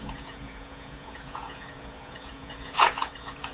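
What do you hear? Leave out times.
Baseball card pack wrapper crinkling and tearing as it is opened by hand, in several short bursts.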